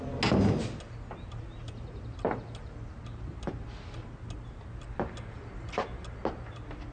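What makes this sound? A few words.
door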